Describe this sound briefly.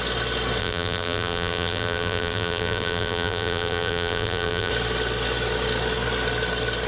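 Truck-mounted borewell drilling rig running steadily: its engine and power unit give a loud, constant hum with a steady whine over it.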